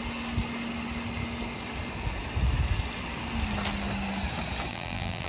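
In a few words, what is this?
foam sprayer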